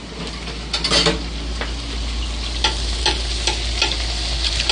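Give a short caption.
Masa quesadillas frying in hot oil.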